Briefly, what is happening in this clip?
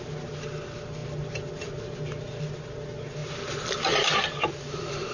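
Small-tool handling at a fly-tying vise: a few sharp clicks.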